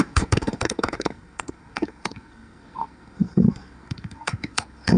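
Computer keyboard keys clicking as code is typed: a quick run of keystrokes, then scattered single ones and a few more near the end.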